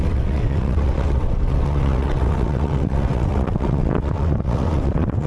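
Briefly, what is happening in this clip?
Wind buffeting the microphone on a moving motorcycle, with the engine running steadily underneath.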